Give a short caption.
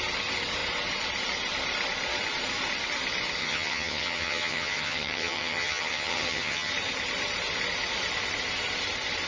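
Band sawmill blade cutting lengthwise through a teak log, running steadily with a high whine over the machine's drone.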